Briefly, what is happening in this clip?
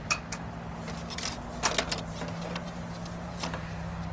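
Scattered small metal clicks and clinks of galvanized split key rings being worked open and threaded through the sign's grommets and onto the post's eye hooks, over a steady low mechanical hum.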